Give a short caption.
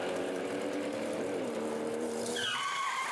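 Buick 455 cubic-inch V8s revving hard during drag-strip burnouts, the pitch climbing as the revs rise.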